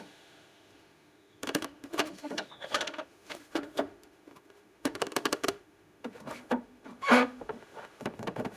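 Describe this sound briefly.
Tapping and handling of a black multifunction printer-scanner's plastic casing, lid and paper tray.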